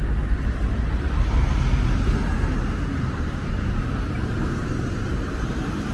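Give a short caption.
Road traffic at a city crossing: a steady low rumble of engines and tyres.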